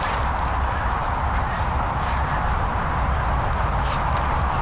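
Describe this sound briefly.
Dogs running on grass, with footsteps on the turf.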